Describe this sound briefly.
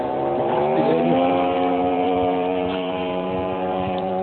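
Petrol engine of a large radio-controlled Extra model aerobatic plane in flight, running steadily.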